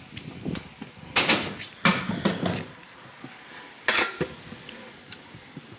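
Stunt scooter wheels rolling over concrete, with several sharp clacks and clanks as the scooter hits the metal grind rail and lands: a cluster about one and a half to three seconds in and one more about four seconds in.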